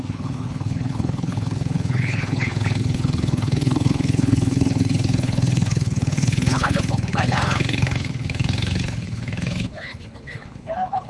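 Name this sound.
boat engine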